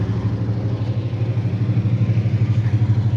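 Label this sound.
car engine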